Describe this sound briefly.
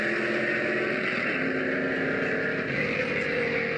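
Two drag-racing cars launching from the line and accelerating hard down the strip side by side. Their engine notes climb and drop back again at each gear change.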